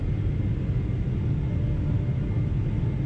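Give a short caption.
Steady low rumble of engine and airflow noise inside the cabin of a Boeing 777-300ER on final approach, its GE90 turbofans at approach power. There is no sudden change or thump.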